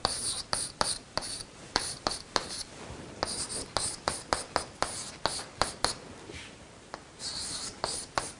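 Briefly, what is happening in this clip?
Chalk writing on a chalkboard: quick taps and scratchy strokes in rapid runs.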